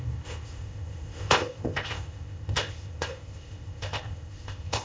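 Chicken pieces being turned and pressed into flour by hand in a plastic tub: irregular knocks and scrapes against the plastic, about seven in all, the loudest about one and a half seconds in, over a steady low hum.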